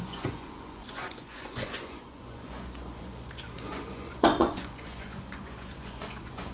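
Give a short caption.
Kitchen handling sounds as a raw whole chicken is worked by hand: soft squishes and a few light knocks.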